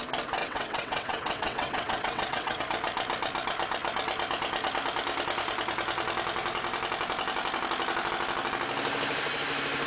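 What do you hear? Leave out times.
1957 Lister FR2 two-cylinder diesel engine cranked on its 12-volt electric starter.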